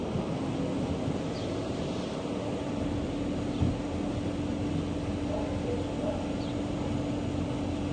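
Steady engine drone over outdoor background noise, with a steady hum that sets in about two seconds in, and a single soft thump about three and a half seconds in.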